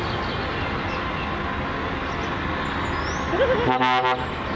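Scania tanker truck rolling slowly past with its engine running under a steady noisy background, and a short horn blast about four seconds in.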